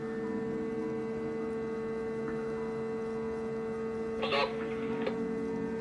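Steady electrical and machine hum from the live edger's control cabinet, made of a few fixed tones with no change in pitch. About four seconds in there is one brief scratchy noise.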